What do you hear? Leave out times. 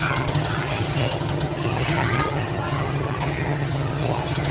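Computer keyboard typing: irregular, quick key clicks in small runs, over a steady low electrical hum.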